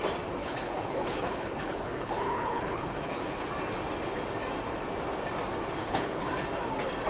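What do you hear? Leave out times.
Moving train heard from a carriage window.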